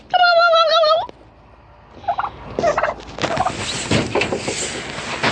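A person's warbling, high-pitched imitation of a turkey gobble, held for about a second, made to coax the turkeys into gobbling. It is followed by low rustling and a few short soft chirps.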